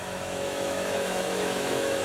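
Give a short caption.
An engine passing by.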